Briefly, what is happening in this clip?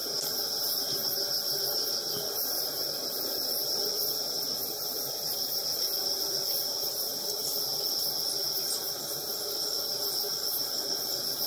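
A steady, high-pitched chorus of insects, drawn out without a break, over a faint low background hum.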